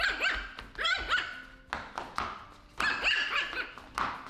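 Puppy barking back in high-pitched yaps, in two bouts of several barks each: one just after the start and another about three seconds in.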